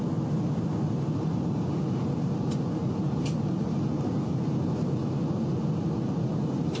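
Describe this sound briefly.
Airliner cabin noise in cruise: a steady, even roar of jet engines and rushing air, deep and unchanging. A few faint clicks come at scattered moments.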